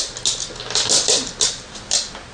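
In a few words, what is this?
dog claws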